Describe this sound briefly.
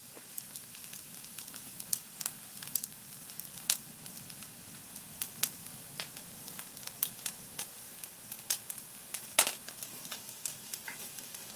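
Wood fire crackling, with sharp pops at irregular intervals over a soft steady hiss.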